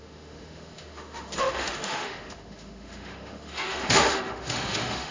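Car-hauler trailer loaded with a car clunking and creaking as it rolls over rocks, with a knock about one and a half seconds in and a louder clunk about three and a half seconds in, over a steady low rumble.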